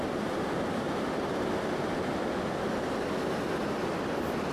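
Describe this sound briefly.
Steady rushing of a fast, wide river flowing past rocks.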